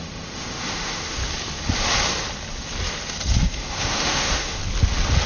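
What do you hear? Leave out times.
Blue plastic tarp rustling and crinkling as it is dragged and draped over a horse, in swells, with wind buffeting the microphone.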